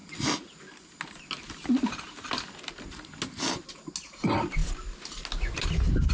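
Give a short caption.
Spoons and plates clinking and knocking now and then during a meal, with faint bird calls in the background.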